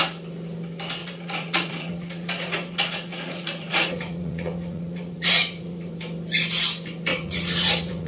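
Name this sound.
bidet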